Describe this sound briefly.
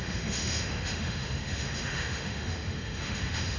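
Norfolk Southern double-stack intermodal train rolling past: a steady low rumble of the railcars, with short high-pitched wheel squeals coming and going throughout.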